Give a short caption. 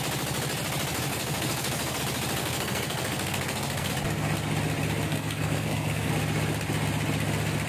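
Sawmill bandsaw machinery running with a steady engine drone.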